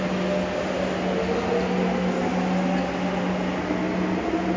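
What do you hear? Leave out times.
Madrid Metro electric train pulling out of the station: a steady electrical hum over rumbling running noise.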